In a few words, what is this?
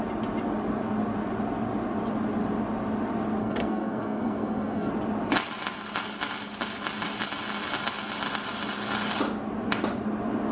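welder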